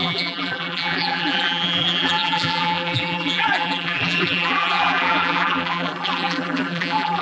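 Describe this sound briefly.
Basketball game sound in a crowded arena: crowd noise with voices over it, and the ball bouncing on the court.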